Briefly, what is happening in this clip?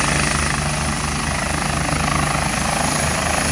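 Turbine helicopter running on the helipad and lifting off: a steady heavy rotor chop under a high turbine whine.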